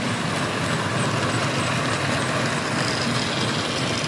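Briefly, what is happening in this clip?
Model streamlined steam locomotive, a Rivarossi Hudson rebuilt as the Mercury, running past with its passenger cars: a steady rumble of wheels on the rails and a motor hum.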